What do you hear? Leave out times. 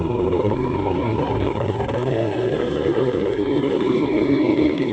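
Mercury outboard on a tunnel-hull race boat running at racing speed, its engine note falling and rising as it works through turns.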